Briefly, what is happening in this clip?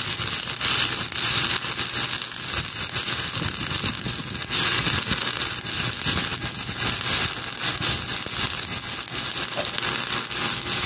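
Stick welding arc crackling and sizzling steadily as the electrode burns.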